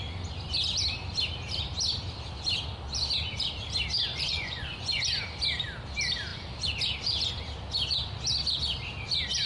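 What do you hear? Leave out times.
Birds singing and chirping: a continuous chorus of many short, quick chirps, many of them falling in pitch, over a low steady hum.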